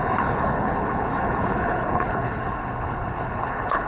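Pickleball paddles striking the ball in a rally: three sharp pocks about a second and three-quarters apart, the last and loudest near the end, over a steady background hiss.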